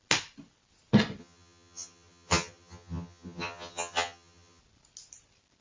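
K'nex plastic rods being pushed and snapped into a connector hub by hand: a string of short, sharp plastic clicks and light rattles, the loudest about two seconds in, with a quick run of them soon after.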